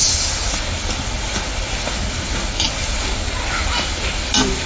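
Chulbule dough strands deep-frying in hot oil in a wok, a steady faint sizzle, with two sharp clicks near the end.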